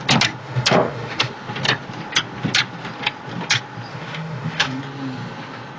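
A series of small, sharp clicks at irregular spacing, about a dozen in the first five seconds, over a faint steady background hum.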